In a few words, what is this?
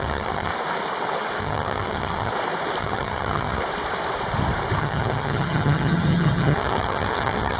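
creek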